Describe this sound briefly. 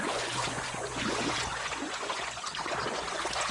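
Shallow river water splashing and sloshing irregularly as people wade and work in it by hand.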